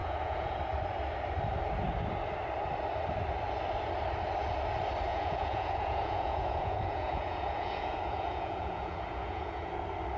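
Jet engines of a taxiing Ryanair Boeing 737 running steadily at low taxi thrust: an even, continuous rush with a low rumble beneath it.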